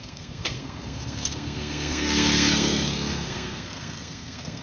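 A motor vehicle passing close by on the street: its engine sound swells to a peak about two and a half seconds in, then fades away.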